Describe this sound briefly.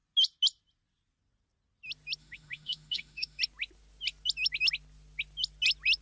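Rain quail calling.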